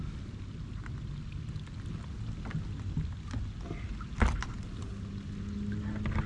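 Wire crab trap being shaken and tipped to dump blue crabs out, with scattered clicks of wire and crabs, water dripping, and one sharp knock about four and a half seconds in. A faint steady hum starts about five seconds in.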